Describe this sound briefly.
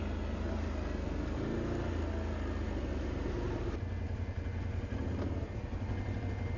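ATV engine running under way, heard from the rider's seat. It holds a steady note.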